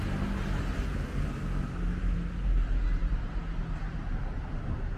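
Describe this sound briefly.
Street traffic.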